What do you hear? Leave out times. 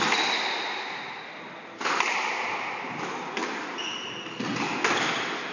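Squash ball being struck by rackets and hitting the walls during a rally.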